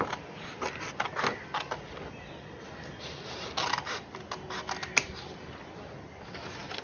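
Red-handled scissors snipping through a sheet of paper: a series of short, faint cuts and paper handling, with a sharper click about five seconds in.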